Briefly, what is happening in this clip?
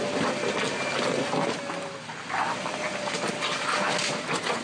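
Jeep Wrangler crawling up a muddy, rocky slope: a jumble of knocks and crunches from its big lugged tyres working over rock and mud.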